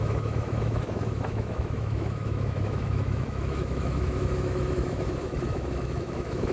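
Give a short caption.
A Yamaha motor scooter being ridden along at an even speed, heard from the rider's seat.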